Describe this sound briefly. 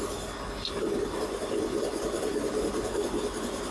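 Coloured pencil shading lightly on drawing paper: faint, soft scratching strokes under light pressure.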